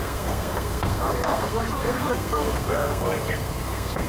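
Background chatter of several people talking at a distance, over a steady low rumble, with a couple of sharp clicks about a second in.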